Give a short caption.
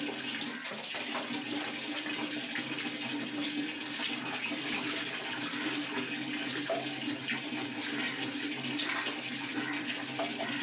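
Steady splashing and running water in a small tiled bathroom.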